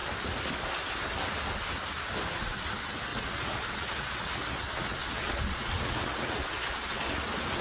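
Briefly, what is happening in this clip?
Continuous high-pitched insect trill, pulsing rapidly and evenly.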